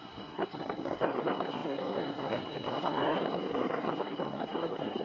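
Antonov An-124's four Progress D-18T turbofan engines running at taxi power: an uneven rushing rumble with a steady high whine over it.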